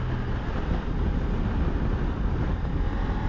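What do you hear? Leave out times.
Ducati Multistrada V4 Pikes Peak's V4 engine pulling hard.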